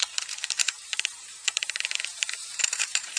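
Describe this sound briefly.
HO scale model train running on the track: a thin, hissy rolling noise with many small clicks from the wheels on the rails. After a short break, the rolling sound of a locomotive grows steadily louder as it comes right up close.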